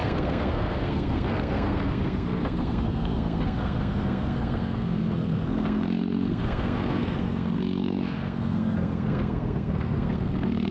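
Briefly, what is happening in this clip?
Yamaha R15 V3's 155 cc single-cylinder engine heard from the rider's seat under heavy wind rush. The engine note falls as the bike slows from high speed and changes down.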